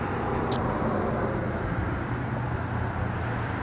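Steady low background noise: a faint even hum and hiss, with one faint short tick a little under a second in.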